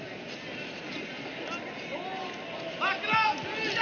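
Indistinct background voices with a steady room hum, and one voice calling out loudly and high-pitched about three seconds in.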